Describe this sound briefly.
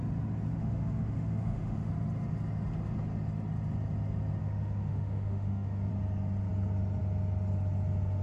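Lada Niva's 1.7-litre four-cylinder engine and drivetrain heard from inside the cabin while driving at a steady speed: a constant low hum with a whine above it that slowly sinks in pitch.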